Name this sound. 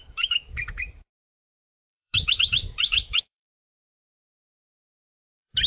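bulbul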